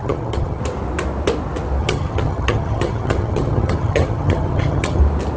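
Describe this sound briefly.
Juggling clubs smacking into the hands at each catch of a five-club pattern.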